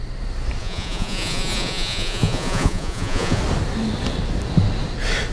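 Breathy sighs from a couple embracing in bed: a long exhale about half a second in and a shorter one near the end, with a few soft knocks of movement.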